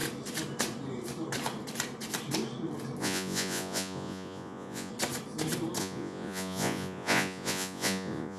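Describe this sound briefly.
A deck of tarot cards being shuffled by hand, hand over hand. The cards slap and click against each other in quick, irregular snaps.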